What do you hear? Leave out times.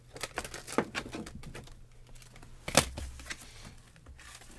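Trading cards in plastic sleeves and top loaders being handled and set down on a mat: plastic rustling and crinkling with scattered light clicks, over a faint steady low hum.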